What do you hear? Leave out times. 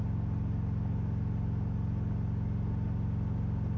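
Motorcycle engine running steadily at highway cruising speed under loud, constant wind and road noise.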